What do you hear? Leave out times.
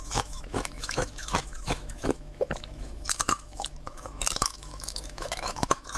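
Thin, clear ice being bitten and chewed: a fast, continuous run of sharp cracks and crunches as the brittle pieces break between the teeth.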